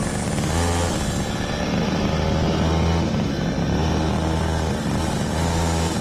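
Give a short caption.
Children's electric ride-on car driving across asphalt: the motor and gearbox whine while the plastic wheels rumble on the pavement.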